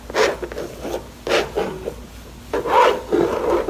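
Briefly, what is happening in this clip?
Leftover acrylic paint being scraped off a palette.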